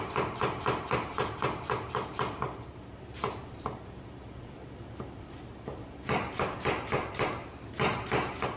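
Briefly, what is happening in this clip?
Chef's knife finely slicing a red onion on a plastic cutting board.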